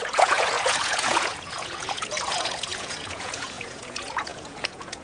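Water pouring and trickling from a wet cloth as a body is washed. It is loudest in about the first second and a half, then goes on as softer dribbling with small drips and clicks.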